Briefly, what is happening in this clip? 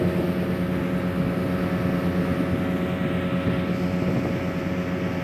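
Motorboat engine running steadily at a constant speed, with water and wind noise over it.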